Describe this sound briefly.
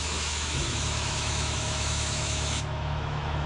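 Paint spray gun hissing as a coat of satin black is sprayed.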